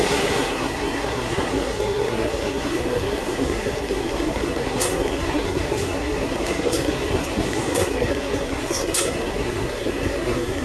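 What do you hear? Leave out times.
Passenger train running at speed, heard from the side of the moving coach: a steady rumble of wheels on rail, with a few sharp clicks over it.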